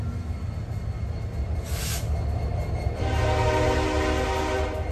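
Union Pacific diesel locomotives passing close by with a steady deep engine rumble; about three seconds in a multi-tone train horn chord sounds for about two and a half seconds. A brief hiss comes about two seconds in.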